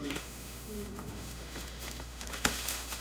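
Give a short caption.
A domestic cat meowing.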